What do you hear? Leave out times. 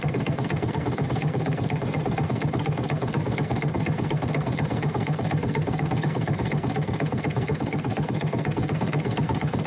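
Steam launch's steam engine running steadily, with a fast, even beat.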